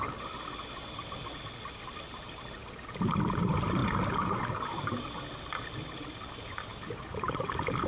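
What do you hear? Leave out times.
Scuba diver breathing through a regulator underwater, slow and regular.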